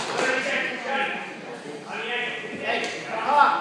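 Indistinct voices of spectators and coaches talking and calling out in a gymnasium, with no single clear voice.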